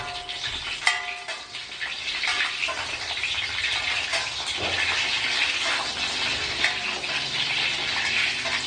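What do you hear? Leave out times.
Hot oil sizzling and crackling steadily around a whole fish frying in a wok with garlic cloves and shallots.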